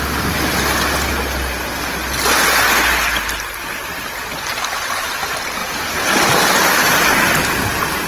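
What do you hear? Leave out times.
Sea waves washing up a beach of round pebbles (mongdol), the water and rolling stones making a hissing rush.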